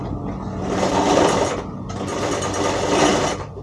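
Sewing machine stitching a seam on a kurta panel, running in two bursts of about a second and a second and a half with a brief stop between them.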